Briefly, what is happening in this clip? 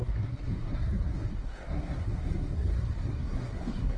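Riding wind buffeting the camera microphone over the rumble and rattle of bike tyres rolling on a dirt forest trail.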